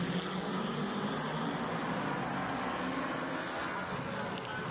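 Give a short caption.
V8 engines of American Cup stock cars circling a short oval at a slow pace, their pitch rising and falling as they pass.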